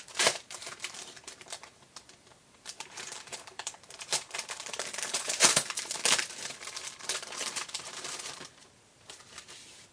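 Clear plastic cellophane packaging crinkling irregularly as it is opened and handled, growing quieter near the end.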